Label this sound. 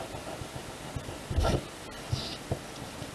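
eraser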